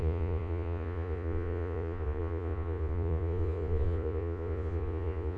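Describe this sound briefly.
Class 334 electric multiple unit running at steady speed: its traction motors give off a steady, unchanging whine over the low rumble of the running gear, heard from the gangway end of the coach.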